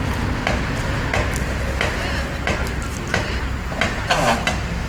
Building, People, Street traffic
10 July 2011, 21:28